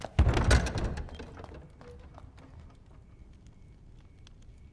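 A heavy door slamming shut about half a second in, its low boom dying away over about a second.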